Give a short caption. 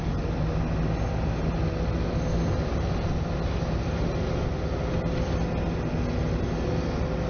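1:14-scale RC Volvo excavator working, with a steady whine that wavers slightly in pitch over a constant low hum, and a few faint short chirps.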